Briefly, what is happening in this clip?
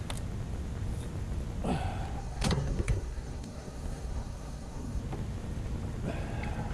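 A man grunting and sighing now and then as he fights a catfish on rod and reel.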